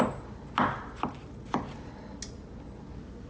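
Chef's knife chopping cooked beets on a wooden cutting board: five uneven knocks of the blade on the board, the second the loudest and the last ones fainter.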